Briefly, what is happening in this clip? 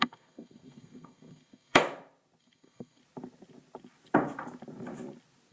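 Scattered knocks and rustling.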